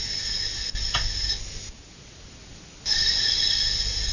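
Hot air rework station blowing on a motherboard MOSFET: a hiss with a steady high whine that cuts out about two seconds in and comes back about a second later. A short falling chirp about a second in and a sharp click near the end.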